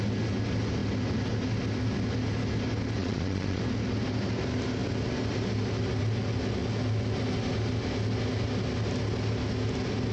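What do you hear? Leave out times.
Heavy diesel farm machinery running steadily during cotton harvesting, heard from inside a cab.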